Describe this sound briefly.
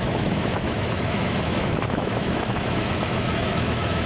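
Road traffic heard from a moving vehicle.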